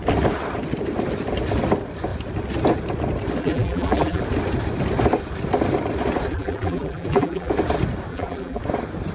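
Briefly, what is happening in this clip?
Cabin sound of a Mercedes city bus: the engine idles with a steady hum and a few sharp clicks.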